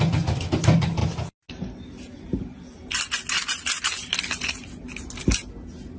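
Water poured from a cup splashing into a bathtub, cutting off abruptly. Then a quick run of light clicking and rattling, like small hard objects tapping, lasting about two seconds, with a couple of dull knocks.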